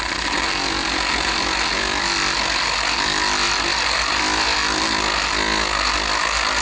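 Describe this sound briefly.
Handheld electric orbital buffer running steadily, its pad buffing paraffin wax into a concrete mold surface.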